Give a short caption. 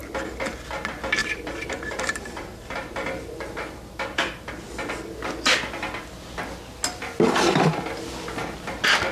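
Hand tools and small metal parts clinking and tapping against a two-stroke motorcycle engine's casing as the pump is taken off during disassembly. The clicks are scattered.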